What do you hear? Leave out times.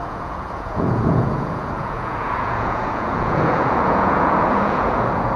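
Steady rumble of road traffic on the flyover overhead, echoing under the concrete deck and swelling and fading as vehicles pass, with a couple of brief low bumps.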